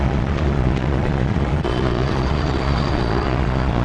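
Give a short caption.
Busy street traffic, mostly motorbikes, making a steady loud rumble of engines passing.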